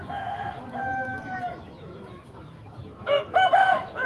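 Roosters crowing: a long crow in the first second and a half, then a louder crow that steps up and down in pitch about three seconds in.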